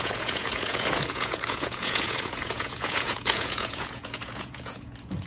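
Clear plastic bag crinkling and rustling as hands open it and pull out the wrapped items inside. The sound is continuous at first, thins out near the end, and a last short crinkle comes just before it stops.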